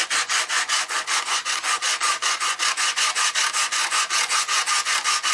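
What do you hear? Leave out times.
Hand sanding with coarse 40-grit sandpaper, rapid back-and-forth strokes scraping down a cured filler fillet at the wing root of a balsa model airplane to take off the high spots.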